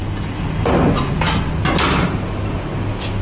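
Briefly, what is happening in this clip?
Steel knife and cleaver scraping along a fish and knocking on a wooden chopping block as the fish is scaled and cut, with several sharp knocks.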